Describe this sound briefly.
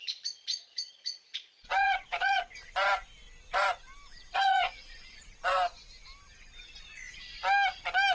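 A string of bird sounds with cuts between them: thin high chirps and quick high trills.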